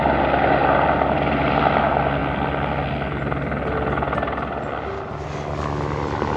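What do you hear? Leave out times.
Helicopter flying past, its rotor beating steadily.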